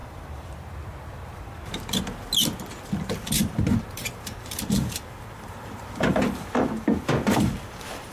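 Plastic wrapping on a Pelican Catch 120 kayak crinkling and the hull knocking against an SUV roof rack as the kayak is handled, in irregular clicks and knocks that cluster most densely about five and a half to seven and a half seconds in.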